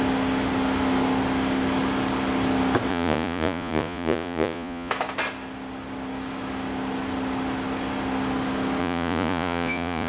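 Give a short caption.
Hammer blows on a disc harrow bearing hub as its dust cap is driven out.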